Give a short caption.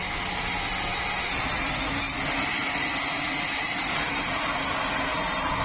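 Band sawmill running, its blade cutting lengthwise through a large red meranti log: a steady sawing noise with the machine's motor running underneath.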